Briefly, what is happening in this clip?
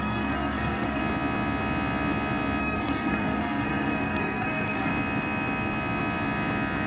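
Airbus A320's turbofan engines running steadily during the climb after takeoff, heard from inside the cabin by the wing: a constant roar with several steady whining tones over it.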